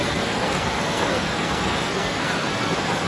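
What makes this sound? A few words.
rushing noise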